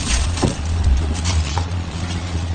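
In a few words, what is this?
puppy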